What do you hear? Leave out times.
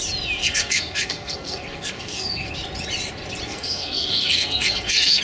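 A flock of bramblings calling noisily, with many short overlapping chirps and wheezy calls that come in busier and quieter waves.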